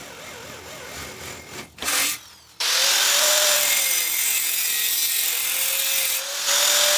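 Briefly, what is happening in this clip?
Handheld electric drill boring into a square steel tube, its whine wavering in pitch.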